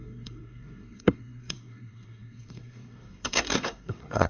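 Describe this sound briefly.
Plastic toy pieces clicking and scraping as they are handled against a plush toy dog, in three short bursts with a few single clicks between, over a steady low hum.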